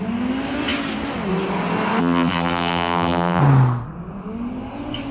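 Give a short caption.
Audi RS2's turbocharged inline five-cylinder engine, fitted with a modern aftermarket turbocharger, accelerating hard. The revs climb and drop several times with each gear change, and turbo hiss rushes in around the shifts.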